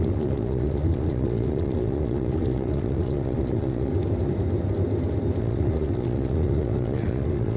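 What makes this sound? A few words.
stirring pot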